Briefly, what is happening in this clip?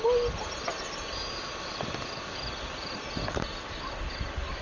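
Insects chirping steadily in the grass.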